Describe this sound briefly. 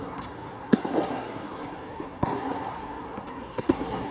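Tennis ball being hit back and forth in a rally.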